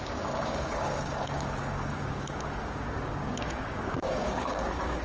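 Tap water running and splashing over chopped greens being rinsed by hand in a stainless steel sink, with the wet leaves squeezed and stirred. A few sharp clicks come through it, the loudest about three and a half seconds in.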